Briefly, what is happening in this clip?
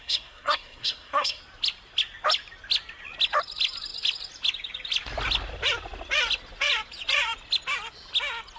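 Blue-winged teal calling.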